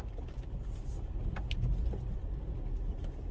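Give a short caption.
Land Rover Freelander 2 driving slowly through a shallow ford and onto a dirt track, heard from inside the cabin.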